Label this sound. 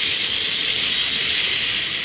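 model train motor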